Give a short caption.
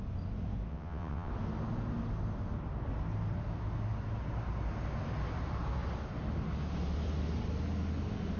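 Steady road traffic.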